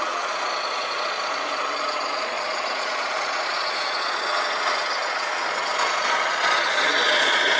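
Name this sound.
model truck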